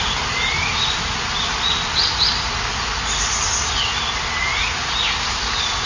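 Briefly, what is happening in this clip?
Steady rain falling.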